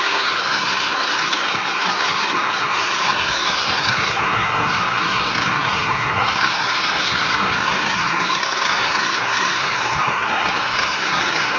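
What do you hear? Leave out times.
Scroll saw running steadily, its reciprocating blade cutting fretwork through a wooden plate.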